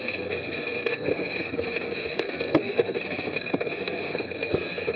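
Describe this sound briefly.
Mountain bike ridden over a wet, muddy dirt-and-grass trail, heard through a mounted action camera: a steady muffled rumble of tyres and wind, with scattered rattles and knocks from the bike.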